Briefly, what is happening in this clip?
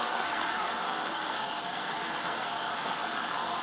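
Steady hum of a car engine idling close by, swelling and fading a little.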